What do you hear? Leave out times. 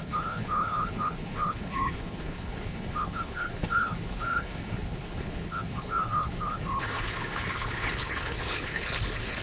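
Short, high chirps come irregularly over a quiet background.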